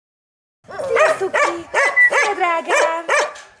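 A dog barking in a quick run of about seven high-pitched barks, starting about a second in.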